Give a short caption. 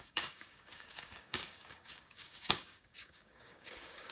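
A deck of tarot cards being shuffled by hand.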